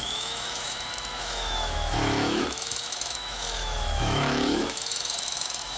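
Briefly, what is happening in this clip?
Corded electric carving knife running as it slices through a smoked brisket flat.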